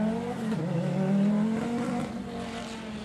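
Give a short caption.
Historic rally car engine revved in repeated blips, its pitch rising and falling over and over, held on the throttle while waiting at the stage start.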